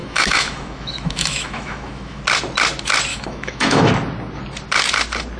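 Press photographers' camera shutters clicking at irregular intervals, some in quick pairs, over low room noise.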